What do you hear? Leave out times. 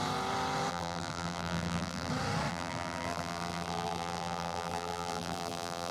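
Lifted mud-bog pickup truck engine revving hard as the truck ploughs through a mud pit.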